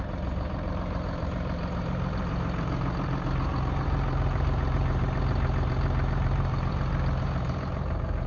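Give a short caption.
Hino 268 medium-duty box truck's inline-six diesel engine idling steadily.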